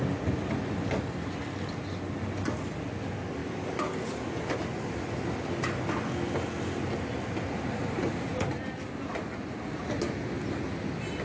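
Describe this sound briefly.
Street ambience with steady traffic noise and occasional sharp clinks.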